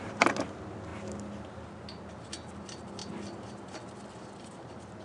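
Metal nuts clinking on the axle flange studs of a rear hub as they are put on by hand: one sharp metallic clink about half a second in, then a few lighter clicks.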